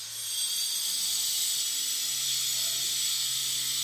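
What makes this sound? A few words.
hiss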